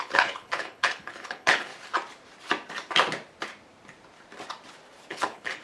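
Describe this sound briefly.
A deck of oracle cards shuffled by hand: an irregular run of soft card slaps and flicks.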